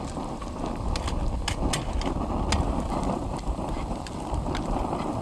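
Frying pan on a wood-burning camp stove, handled and stirred with a spatula: scattered sharp ticks and taps over a steady low rumble.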